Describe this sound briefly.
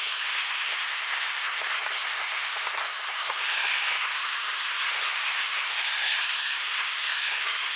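Steady rushing hiss with some crackle and no low rumble: air and road noise rushing past the open side window of the moving truck.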